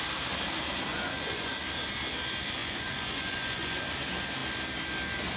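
Steady hiss of escaping steam from NSWGR C35-class 4-6-0 steam locomotive 3526, easing off slightly over the few seconds.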